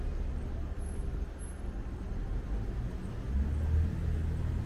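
City street traffic: the low rumble of motor vehicles running, swelling louder about three and a half seconds in.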